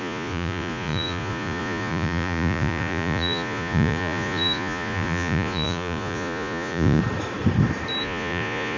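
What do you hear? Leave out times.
Opened-up induction cooktop switched on: its cooling fan running with a steady hum and a thin, steady high-pitched whine.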